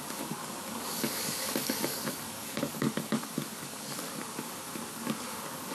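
Fingers pressing and patting a small piece of play dough flat on a wooden tabletop: scattered soft taps in a few quick clusters, the loudest near the middle.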